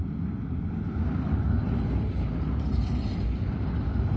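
A tram passing close by, its wheels rumbling on the rails as it grows louder over the first second or two and stays loud. There is a brief higher hiss or screech about three seconds in.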